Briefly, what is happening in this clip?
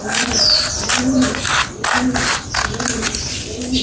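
Scissors snipping through paper in short, separate cuts, with light paper rustling.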